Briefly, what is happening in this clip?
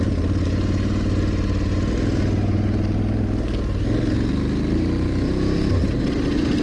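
Aprilia Tuareg 660's parallel-twin engine running under way on a dirt track, its pitch rising and falling as the throttle opens and closes.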